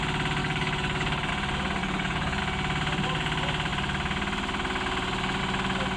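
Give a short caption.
Diesel engine of a heavy-haul vehicle running steadily.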